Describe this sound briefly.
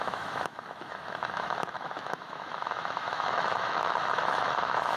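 Aerial fireworks display: a dense, continuous crackling from glittering shells, cut through by many sharp bangs of bursting shells.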